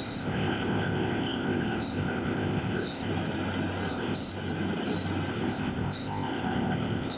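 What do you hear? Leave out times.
Diesel engines of a Kobelco crawler excavator and a BEML crawler bulldozer running under load in a steady drone.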